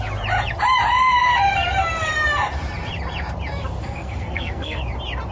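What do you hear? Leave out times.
A flock of two-month-old silkie chicks peeping and chirping continuously.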